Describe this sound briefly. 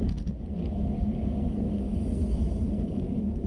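Steady wind and road rumble on a GoPro carried on a moving road bike. A few sharp knocks break through.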